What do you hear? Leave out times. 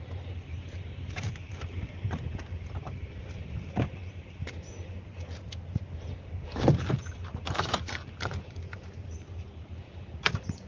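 Indistinct background voices over a steady low hum.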